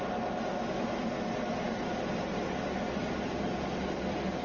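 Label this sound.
diesel locomotive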